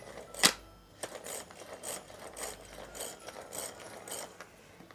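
Pull-string manual vegetable chopper being worked: its cord is pulled out again and again, and the gears inside whir and ratchet with each pull, about two pulls a second. A single sharp click comes about half a second in.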